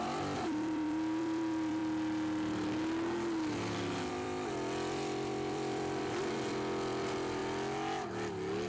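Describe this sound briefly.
A drag car's engine pulls away hard down the strip, its pitch climbing in steps through the gear changes.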